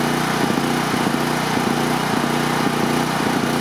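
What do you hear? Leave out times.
Gasoline portable generator (GP-9500EB, 9500 W surge / 7500 W rated, electric start) running at a steady, constant engine speed.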